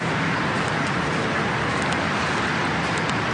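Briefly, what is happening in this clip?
Steady street traffic noise: a constant low rumble under an even hiss, with no distinct events.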